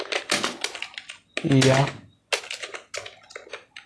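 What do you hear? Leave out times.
Computer keyboard typing: a run of uneven key clicks.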